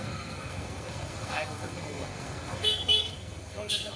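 Street traffic with a steady low engine rumble; a vehicle horn gives two short, high beeps about three seconds in.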